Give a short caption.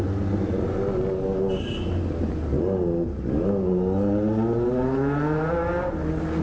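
Motorcycle engine heard from the rider's seat, revving up and dropping back again and again as the rider accelerates, shifts and eases off at low speed.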